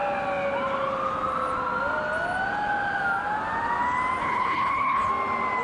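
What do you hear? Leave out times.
Several emergency-vehicle sirens from passing fire engines and police cars sounding at once, overlapping slow rising-and-falling wails.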